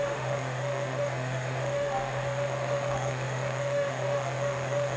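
Large engine lathe running steadily with its boring bar in the bore of a copper-alloy workpiece, making an even machine hum with a constant whine over it.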